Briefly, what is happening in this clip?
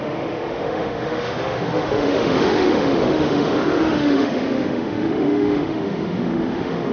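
Several dirt-track street stock cars running laps at moderate, even speed before the green flag.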